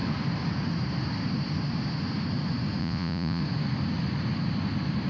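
Steady in-flight noise of an A-4G Skyhawk jet, heard from the cockpit: a rushing sound over a low rumble, with a high steady whine. It cuts off suddenly near the end.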